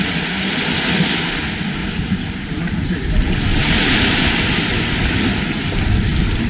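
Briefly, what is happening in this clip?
Small sea waves washing up on a sandy, pebbly shore.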